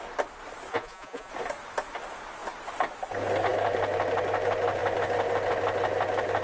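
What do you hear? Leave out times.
Singer FM 2250 electric sewing machine sewing on a button with a zigzag stitch: a few light clicks.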